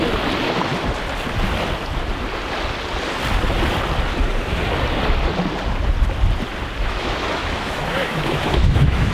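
Wind blowing across the microphone over small waves washing onto the shore: a steady rush, with gusty low rumbling through the second half.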